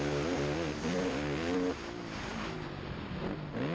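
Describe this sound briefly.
Honda TRX450R sport quad's single-cylinder four-stroke engine under way, revving up and dropping off again and again as the throttle opens and closes.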